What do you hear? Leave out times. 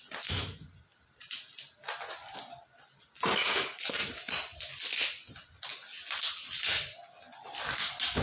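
Irregular handling noise of the wrapping being pulled and torn off a coil of plastic-coated aluminium wire as it is unpacked, in uneven bursts with short pauses between.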